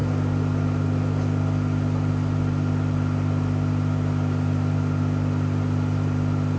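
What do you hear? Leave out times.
A steady low hum of several fixed tones over a faint hiss.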